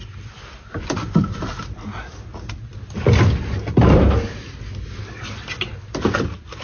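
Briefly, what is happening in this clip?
Irregular knocks and clunks as split firewood is loaded into the open firebox of a brick stove, with more handling noise in a small wooden room.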